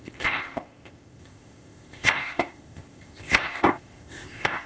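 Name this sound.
knife chopping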